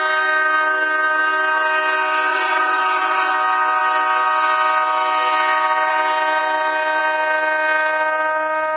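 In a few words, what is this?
train horn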